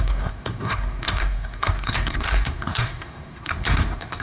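Computer keyboard keys clicking in irregular presses, a few louder clacks among them.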